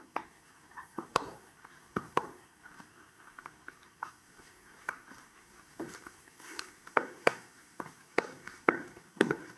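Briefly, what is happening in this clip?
Jack Russell terrier puppy chewing and gnawing a spiky rubber toy.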